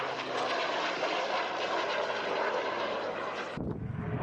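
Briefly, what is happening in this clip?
Eurofighter Typhoon and Spitfire flying past together.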